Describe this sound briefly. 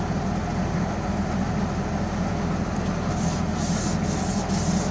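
Wet hand-sanding of primer-filler on a Peugeot 203 body panel with a long sanding block.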